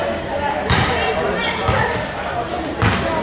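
A basketball bouncing on a sports-hall floor: four separate bounces, roughly a second apart.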